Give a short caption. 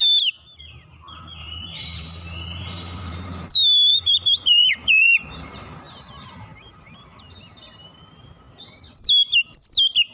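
Oriental magpie-robin singing in loud bursts of rapid, sweeping high whistles, about six phrases with short pauses and softer twittering between them.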